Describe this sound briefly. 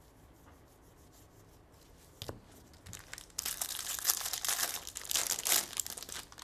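A sharp tap.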